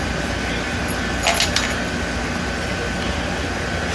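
A brief cluster of light clinks about one and a half seconds in, with one more faint clink near the end, as the new green aftermarket fuel injectors are handled, over a steady low hum.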